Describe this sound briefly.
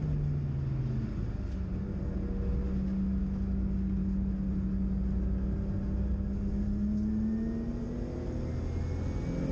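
BMW E30 325i race car's straight-six engine heard from inside the cabin at racing speed.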